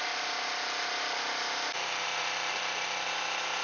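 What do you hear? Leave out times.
Steady engine drone, as of a motor vehicle idling.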